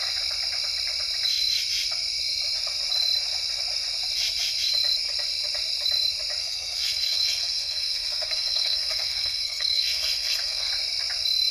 Wharton State Forst, NJ, USA - Bogs of Friendship, Part One
Katydids and carpenter frogs at the abandoned cranberry bogs of Friendship, NJ, located in Wharton State Forest, New Jersey; the heart of the pine barrens. This is an old recording, but I only recently discovered aporee. Microtrack recorder and AT3032 omnidirectionals